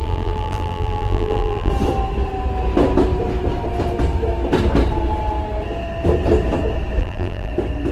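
Hankyu 9000 series train's Toshiba IGBT-VVVF inverter and traction motors whining, the pitch falling slowly as the train slows under braking into a station. Sharp clicks from the wheels over rail joints are heard now and then over the low running rumble.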